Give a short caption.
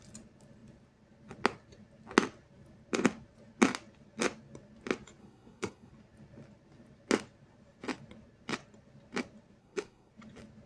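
Crunching of a chunk of edible Snezhok chalk being bitten and chewed.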